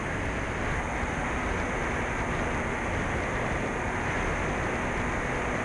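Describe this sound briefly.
Steady air rush over an onboard camera and the whine of a Bixler 2's brushless electric motor (NTM 35-30A, 1400 kV) turning a 9x6 propeller in flight.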